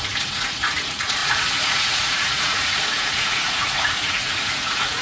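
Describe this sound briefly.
Whole seasoned fish frying in hot oil in a pan.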